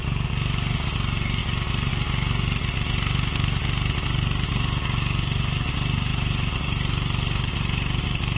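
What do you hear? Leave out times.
Ecomax 12 hp walk-behind rotary tiller's engine running steadily under load as the machine tills sod.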